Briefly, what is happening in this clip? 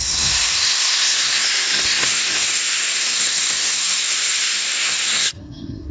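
4½-inch angle grinder with a Norton diamond blade cutting through a concrete paver cap.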